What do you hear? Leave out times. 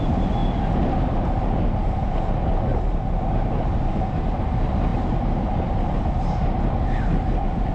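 Steady rushing noise of riding a bicycle beside a busy road: wind on the microphone mixed with the hum of passing car traffic.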